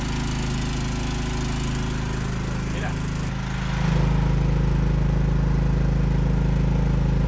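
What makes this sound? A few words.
generator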